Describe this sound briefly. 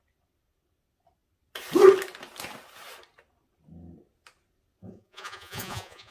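Plastic bag of shredded cheese crinkling and rustling in several bursts while cheese is shaken out of it.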